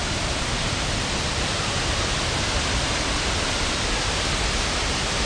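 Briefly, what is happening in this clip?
Steady rushing noise of a waterfall, even and unbroken.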